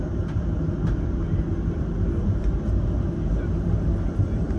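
Steady low rumble in the cabin of a Boeing 737-700 on the ground before takeoff, with a few faint clicks.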